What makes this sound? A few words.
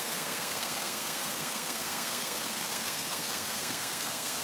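stream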